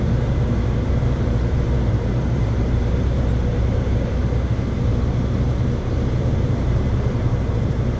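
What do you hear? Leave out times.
Plane Train automated people mover running between stations, heard from inside the car: a steady, loud low rumble with a faint steady whine.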